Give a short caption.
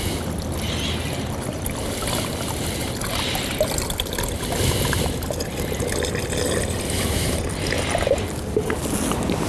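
Water pouring in a steady trickle from a metal cooking pot into the narrow mouth of an MSR Dromedary fabric water bag.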